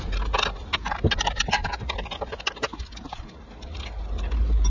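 A run of light, irregular clicks and taps from a hand tool on the bolts holding the battery kill switch as they are undone. The clicks are densest in the first two seconds and thin out after.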